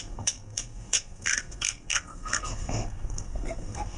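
Hand-held percussion shaker tubes being shaken: a series of sharp rattling clicks, about three a second, then a run of looser, busier rattles.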